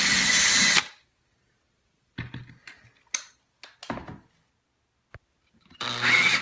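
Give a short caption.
Cordless drill boring holes through an iMac's aluminium stand, the motor whining steadily in separate runs.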